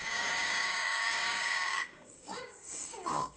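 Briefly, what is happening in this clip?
African grey parrot making its angry growl.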